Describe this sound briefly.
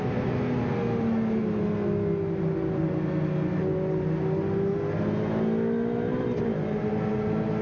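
Ferrari 488 Pista's twin-turbo V8 running hard at high revs on a fast lap, its pitch easing and rising a little with throttle and corners, over steady road and tyre noise.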